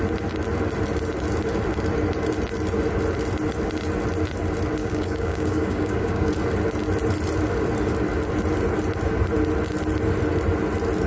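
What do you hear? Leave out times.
Stick (shielded metal arc) welding arc crackling steadily without a break, over a constant machine hum.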